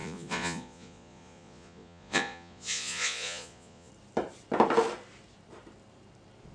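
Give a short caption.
Juice poured from glasses into a stainless-steel blender jug in several short pours, with a few sharp clinks and knocks of glass on the jug and counter between them.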